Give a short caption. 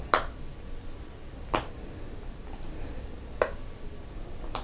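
Chicken curry simmering in a pan.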